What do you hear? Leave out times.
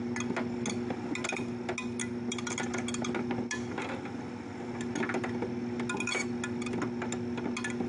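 Window air conditioner's 120-volt fan motor running on 240 volts, double its rated voltage: a steady electrical hum with a constant clatter of rapid clicks and rattles.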